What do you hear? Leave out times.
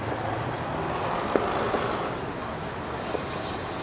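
Aerial fireworks bursting: a few short, sharp pops.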